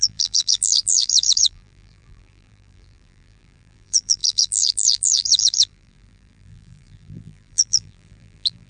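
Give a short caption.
Male European goldfinch singing.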